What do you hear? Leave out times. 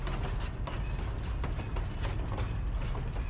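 Narrow-gauge steel hopper cars rolling slowly past close by: a steady low rumble with many irregular clicks and clanks from the wheels and couplings, growing a little louder as the cars come alongside.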